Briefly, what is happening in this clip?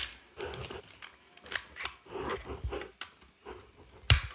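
Plastic wrapping on an L.O.L. Surprise toy ball crinkling and rustling as it is handled and peeled, in irregular crackles with a few sharper taps.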